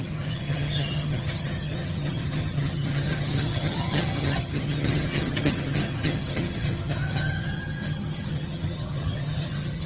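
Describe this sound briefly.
Spinning kiddie carnival ride running, a steady low rumble from its drive machinery, with scattered clicks and brief high squeaks.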